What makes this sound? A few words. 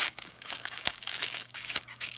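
booster pack wrapper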